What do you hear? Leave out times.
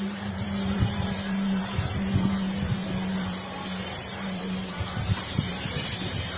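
Meat sizzling on a charcoal barrel grill, with a few short clicks of metal tongs against the meat and grate as pieces are turned. A steady low hum runs underneath.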